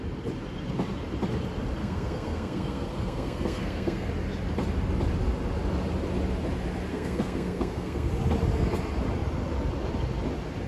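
Class 158 diesel multiple unit running past close by, its underfloor diesel engines rumbling and its wheels clicking over rail joints and pointwork. It is loudest about halfway through as the coaches go by.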